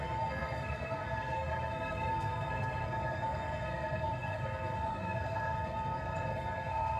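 Railway level-crossing warning alarm ringing continuously with a steady, fluttering multi-tone ring, over the low rumble of idling motorcycles and traffic.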